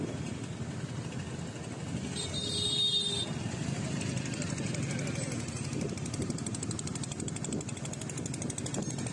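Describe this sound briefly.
Motorcycle running steadily while riding along a road, with wind rumble on the microphone.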